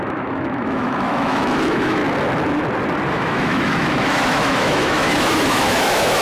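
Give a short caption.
F-35 fighter's single F135 jet engine at full afterburner through its takeoff roll and liftoff, growing steadily louder as it comes closer.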